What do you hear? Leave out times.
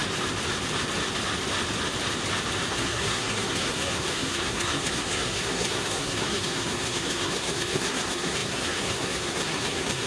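Vamatex rapier weaving looms running on a mill floor.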